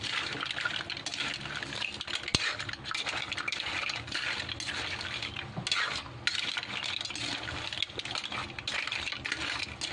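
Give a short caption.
A metal ladle scraping and clanking in a metal wok as crabs, mussels and shrimp are stirred, the shells clattering against each other and the pan in a rapid, irregular clatter.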